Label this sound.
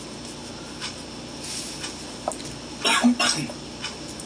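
cough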